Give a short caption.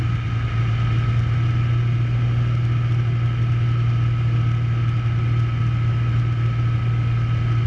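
Tecnam P92's Rotax 912 engine and propeller running steadily in flight, heard inside the cockpit.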